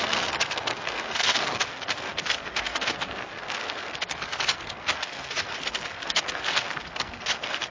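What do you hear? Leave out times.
Loud, uneven wind buffeting on the microphone of a camera travelling along a road, with road traffic underneath.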